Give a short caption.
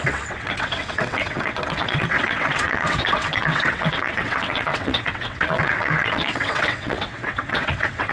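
A spatula scraping a thick, wet shredded-chicken filling out of a baking pan into a ceramic slow-cooker crock and spreading it over tortillas: irregular soft scrapes, squishes and light taps.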